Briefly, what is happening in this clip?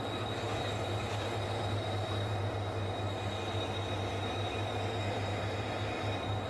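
Train running slowly through a station, heard from on board.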